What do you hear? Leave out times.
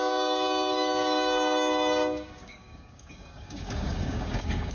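Air horn of the lead locomotive, an EMD SD40 diesel, blowing the grade-crossing signal as the train approaches: two blasts, a brief one.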